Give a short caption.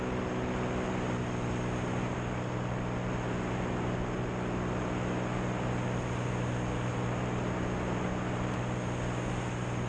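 Single-engine light aircraft's propeller engine running steadily in flight, an even drone under heavy wind rush on the outside-mounted microphone.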